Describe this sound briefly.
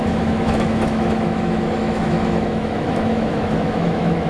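Scania L94UB single-deck bus engine running under way, its note climbing slowly as the bus gathers speed.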